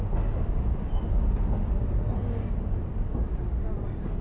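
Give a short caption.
Third-class passenger train running, heard from aboard: a steady low rumble of the wheels and carriage.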